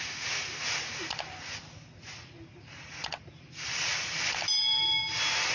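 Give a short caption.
Hot steel knife blade quenching in a trough of water, hissing and bubbling in swells.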